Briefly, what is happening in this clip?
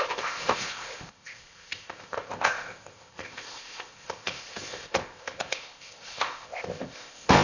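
Hands working a car's plastic interior trim and fabric headliner: rustling, rubbing and small clicks as a power cable is pushed in behind the trim.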